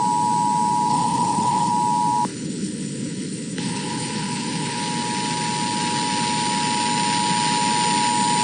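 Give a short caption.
Emergency Alert System relay of a child abduction alert.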